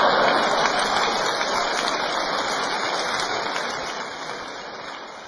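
Live audience applauding, loudest at the start and dying away steadily over several seconds.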